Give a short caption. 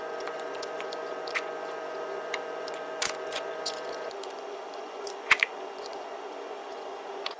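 Scattered light clicks and knocks of the front timing-belt cover and its fasteners being fitted back onto the 2.0 TDCi engine by hand, over a steady hum.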